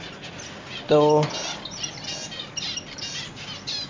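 Caged finches chirping: a rapid scatter of short, high calls.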